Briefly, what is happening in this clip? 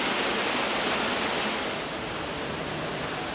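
Man-made waterfall rushing steadily, heard from a rock grotto behind the falling water.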